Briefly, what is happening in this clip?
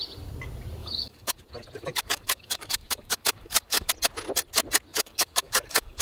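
Cordless drill driving 2.5-inch #10 self-tapping screws into pressure-treated pine decking boards: a long run of rapid clicking.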